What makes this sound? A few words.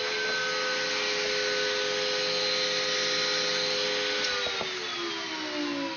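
table saw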